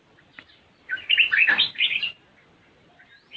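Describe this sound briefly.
Red-whiskered bulbul singing.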